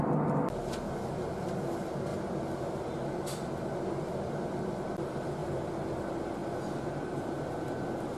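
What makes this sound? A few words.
vehicle interior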